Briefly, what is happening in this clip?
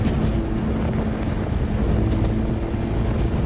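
Lotus Elise Series 3 engine pulling hard on a race track, its note rising under acceleration and dropping off several times with braking and gear changes, under heavy wind and tyre noise in the open cockpit.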